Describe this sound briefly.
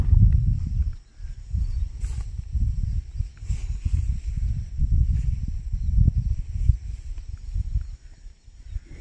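A light shell jacket rustling and crinkling as it is pulled on and tugged straight.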